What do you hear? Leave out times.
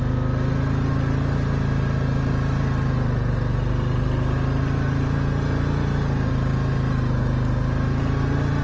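Quad bike engine running steadily under load on a steep dirt-track climb, its pitch wavering a little with the throttle.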